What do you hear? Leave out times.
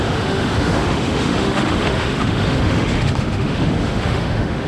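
Steady wind rushing over the microphone, mixed with waves surging and breaking against the rocks below.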